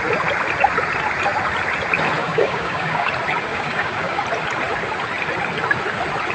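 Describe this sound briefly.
Shallow rocky stream flowing over stones below a small waterfall: a steady watery rush flecked with small bubbling splashes.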